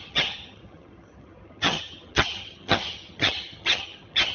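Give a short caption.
Rose-ringed parakeet giving a few short whistles.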